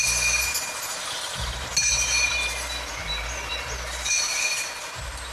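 Three sharp clinks about two seconds apart, each ringing briefly, over a faint outdoor background with small bird chirps.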